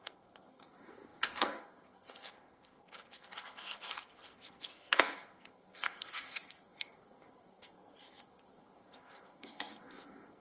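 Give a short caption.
Hands handling cardboard packaging: scattered rustles, slides and scrapes of paper and card.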